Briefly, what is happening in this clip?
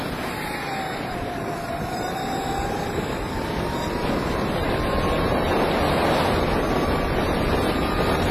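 Kart engine at full throttle.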